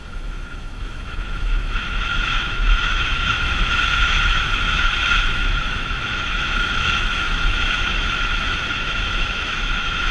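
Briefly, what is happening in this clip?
Skis sliding fast over hard-packed snow, a steady hiss with a high whine in it, while wind rumbles on the microphone. It grows steadily louder as speed builds.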